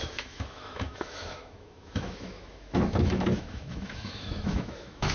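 A room door with a metal lever handle being opened and shut: small latch clicks, then a louder knock about three seconds in and another near the end.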